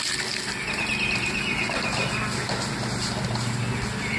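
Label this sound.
splashing water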